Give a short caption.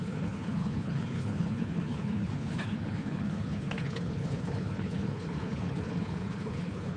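Shelf panels of a refrigerated display case being lifted out and handled.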